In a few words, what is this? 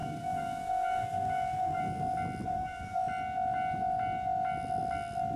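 crossing bell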